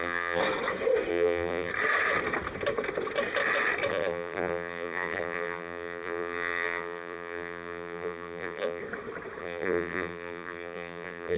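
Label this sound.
sailboat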